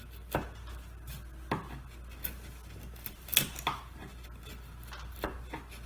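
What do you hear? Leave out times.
Wood chisel cutting down through two layers of old mahogany veneer.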